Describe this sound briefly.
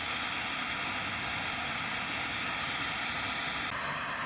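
Loud FM radio static from a small FM tuner module.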